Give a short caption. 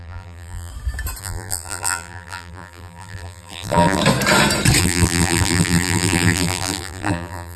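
A steel measuring cup clinks against a glass mixing bowl a few times.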